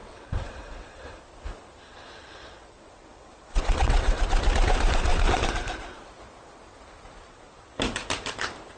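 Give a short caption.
Pigeon's wings flapping in quick clattering beats, in three bursts.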